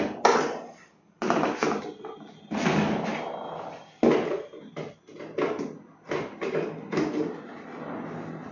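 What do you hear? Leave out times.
Pouring from a plastic jar through a funnel into a dishwasher's salt reservoir.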